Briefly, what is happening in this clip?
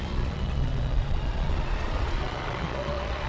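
Street traffic in deep snow.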